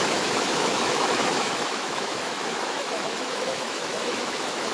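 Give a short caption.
Rushing floodwater: a steady, dense rush of water noise.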